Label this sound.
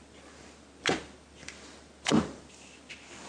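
kinetic sand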